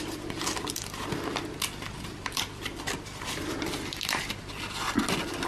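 Paper rustling and crinkling as a thin paper under-eye protective sheet is pulled off its pack, with a handful of short, sharp crackles scattered through it.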